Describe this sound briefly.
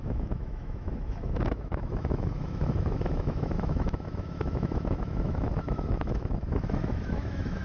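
Cruiser motorcycle engine running on the road, mixed with heavy wind noise on the microphone. The engine note drops a few times as the revs fall.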